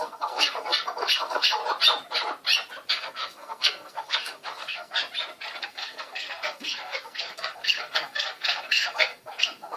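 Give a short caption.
Chukar partridges calling: a fast, unbroken run of short repeated notes.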